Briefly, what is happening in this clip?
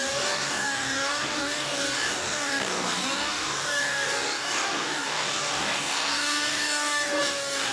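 Outrage Velocity nitro RC helicopter flying aerobatics.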